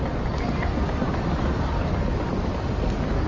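Busy city street ambience: a steady hum of road traffic with a low rumble, and faint voices of passers-by.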